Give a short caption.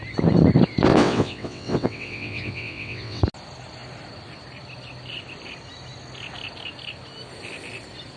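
Rural outdoor ambience: small birds twittering in quick series of short chirps over a steady high-pitched insect trill.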